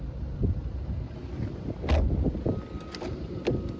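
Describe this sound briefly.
Audi A6 2.0 TDI four-cylinder diesel engine idling steadily.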